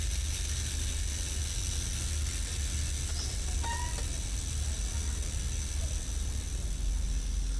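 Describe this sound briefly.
Novatec Factor rear hub's freehub buzzing as the rear wheel spins freely on a stand, its pawl clicks running together into a high buzz that fades over the stretch.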